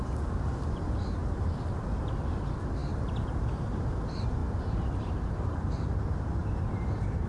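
Parrots giving short, harsh calls about once a second, with a brief whistled glide near the end. Underneath is a steady low rumble of distant road traffic.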